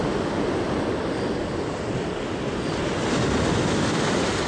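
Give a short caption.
Sea surf washing steadily on the shore.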